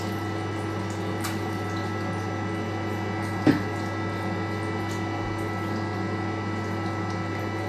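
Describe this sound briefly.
Water running from a train toilet's sensor-operated tap onto a hand and into the basin, over a steady hum.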